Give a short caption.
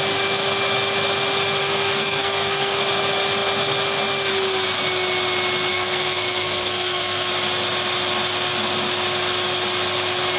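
Vacuum cleaner running steadily, its motor whine sitting over a constant rushing hiss.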